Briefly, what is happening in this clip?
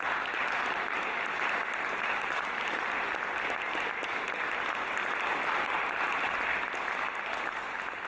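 Audience applauding.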